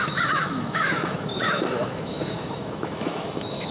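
A bird giving four short calls in quick succession in the first two seconds, then falling quiet.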